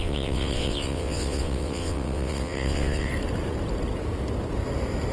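Steady low rumble of wind on the GoPro's microphone, with a few faint high chirps in the first half.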